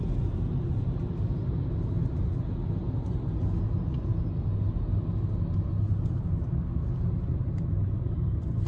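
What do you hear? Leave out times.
Steady low rumble of a car driving on city streets, heard from inside the car, with a few louder swells.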